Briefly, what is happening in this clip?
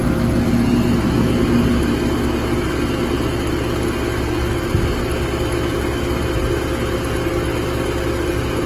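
2001 York 2-ton air conditioner running steadily: a constant machine hum with a pitched drone over a fluttering low rumble.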